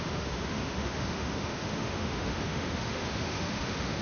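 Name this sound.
waterfall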